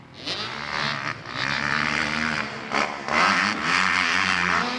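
Motocross dirt bike engines revving up and down as the bikes ride the track's jumps. The engines are quieter at first and grow loud about half a second in, with repeated surges and brief drops in throttle.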